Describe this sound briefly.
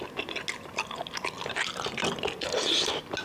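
A person chewing and biting spicy braised monkfish offal with rice, close to the microphone: wet mouth sounds and irregular small clicks of chewing.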